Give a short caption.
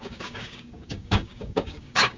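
Hand sanding with a sanding sponge over dried Bondo glazing putty on a masonite door panel: a steady scratchy rubbing, back and forth, that stops briefly a few times.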